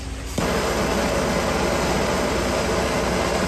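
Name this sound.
gas torch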